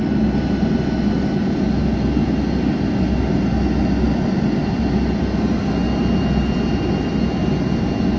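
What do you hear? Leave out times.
Cabin noise inside a Boeing 767-300 on its landing approach: a steady roar of jet engines and airflow, with faint high tones that shift slightly in pitch now and then.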